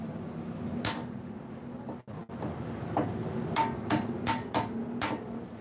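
Light hammer taps on the steel wheel hub of an Isuzu truck's rear axle, each strike with a short metallic ring. One blow comes about a second in, then six more in quick succession in the second half. The taps are meant to loosen the part so it can be pulled off.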